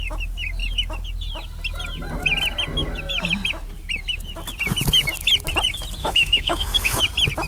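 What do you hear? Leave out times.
Aseel chicks cheeping.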